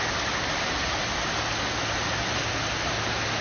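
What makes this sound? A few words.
rain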